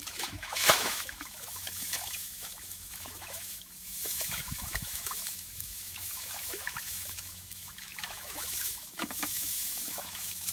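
Muddy water splashing and sloshing as a shallow paddy pool is bailed out by bucket, with a few sharp knocks or splashes, the loudest about half a second in. A low steady hum runs underneath.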